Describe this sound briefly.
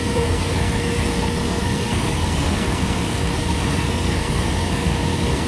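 Steady machinery hum with a constant mid-pitched tone, and a low rumble that swells now and then.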